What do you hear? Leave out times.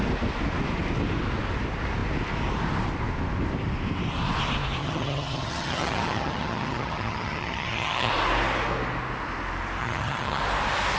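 A car driving on wet roads in the rain.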